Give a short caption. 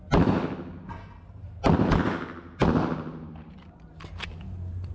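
A semi-automatic pistol firing a timed practical-shooting string: about twenty shots, mostly in quick pairs with some singles.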